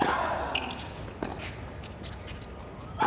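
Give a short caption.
Tennis rally.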